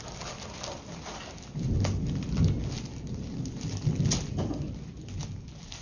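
Thunder rumbling low and rolling, starting about two seconds in and swelling and fading over about three seconds.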